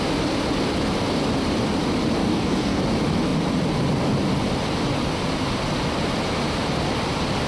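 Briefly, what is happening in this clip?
Water rushing through a dam spillway as a steady roar.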